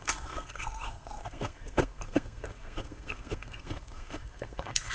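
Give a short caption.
Biting, crunching and sucking on a block of slushy ice frozen in a water bottle: irregular wet crackles and crunches, with a few louder bites, and meltwater dripping into a glass bowl.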